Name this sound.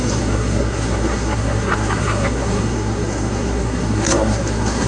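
dog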